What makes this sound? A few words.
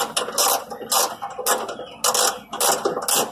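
ratchet wrench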